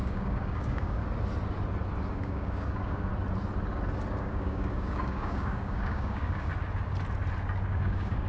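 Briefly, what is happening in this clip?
A steady engine drone, like a motor vehicle running, over a continuous low rumble.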